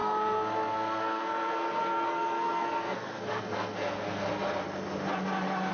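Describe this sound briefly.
Race car engine running hard at high revs.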